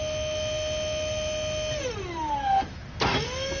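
Electric motor of a battery-powered KTI double hydraulic pump running with a steady whine, driving a gravity-tilt cylinder out. About two seconds in it winds down with a falling pitch. A sharp click follows, and the motor starts again with a quickly rising whine that settles to a steady run.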